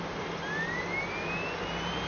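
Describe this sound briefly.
Steady background hiss over a low electrical hum, with a few faint rising whistles.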